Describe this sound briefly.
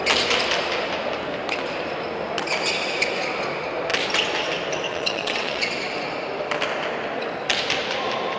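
Frontón rally.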